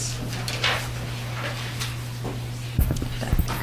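A podium microphone being bumped while it is handled: one sharp knock about three seconds in and two smaller knocks about half a second later. A steady low electrical hum from the chamber's sound system runs underneath.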